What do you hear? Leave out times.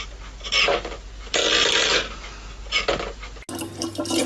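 A cat pushing a stainless steel bowl across a wooden floor with its paw: an uneven run of scrapes and metal clatters.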